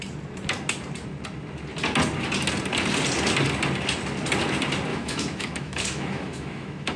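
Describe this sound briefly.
Heavy rain mixed with hail pelting a window: a steady wash of rain with sharp ticks of hailstones striking the glass.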